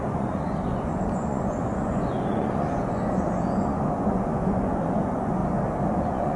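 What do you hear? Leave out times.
Steady outdoor background rumble with small birds chirping now and then.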